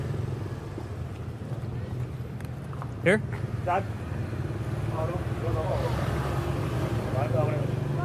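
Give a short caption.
Tuk-tuk engine running with a steady low hum, with scattered street voices over it.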